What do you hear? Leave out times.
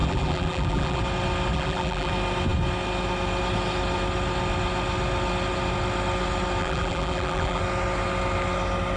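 International MaxForce DT466 turbo diesel engine running steadily while the Altec boom is moved on its hydraulics, with a steady whine over the engine.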